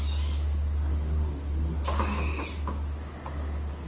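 Standard-size hobby servos driving R2-D2's holographic projector, moving it to a new random position twice. There is a brief whine just after the start and a louder one about one and a half seconds in.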